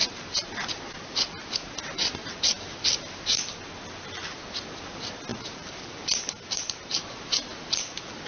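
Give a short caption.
Scissors snipping yarn over and over, trimming the loose ends of a yarn pompom.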